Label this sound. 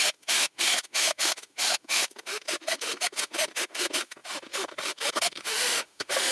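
rasping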